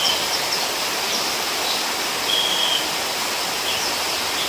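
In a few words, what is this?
bird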